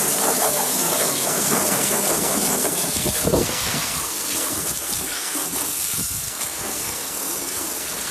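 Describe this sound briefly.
Garden hose pistol-grip spray nozzle jetting water into the grill's metal firebox, rinsing off the foaming cleaner and loosened grime: a steady hiss with water spattering on sheet metal.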